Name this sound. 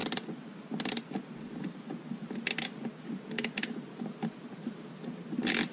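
screwdriver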